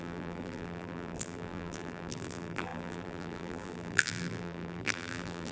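About half a dozen light, sharp taps and clicks scattered over a steady background hiss, the loudest about four seconds in.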